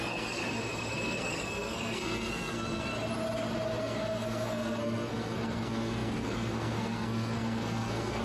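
R160 New York City subway train running through the station: a steady rumble with a constant low electric hum. Thin whining tones come and go over it, a high one fading out about two seconds in and a lower one rising and falling a few seconds later.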